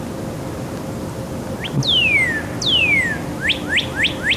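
Northern cardinal singing: about two seconds in come two long whistles sliding down in pitch, followed by a quick run of short whistled notes, about four a second.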